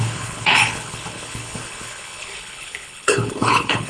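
A steel ladle scraping and knocking against a non-stick kadai as chicken in a wet masala, water just added, is stirred, starting about three seconds in. Before that it is fairly quiet, apart from one short sharp sound near the start.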